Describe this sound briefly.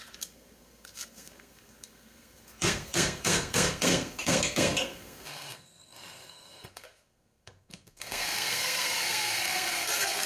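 Hammer drill with a masonry bit drilling into a plastered wall.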